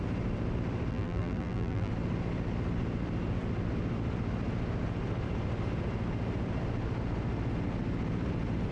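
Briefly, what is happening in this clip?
Biplane's radial engine running steadily in flight, with a constant rush of air over the wing.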